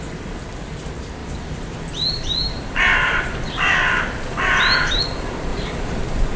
Bridport, Dorset, UK - Dawn Chorus 1
Dawn Chorus on a very wet and windy Sunday morning.
3 May 2015, 05:40